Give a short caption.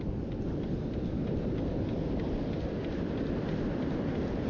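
Wind buffeting a body-mounted camera's microphone over the steady wash of ocean surf.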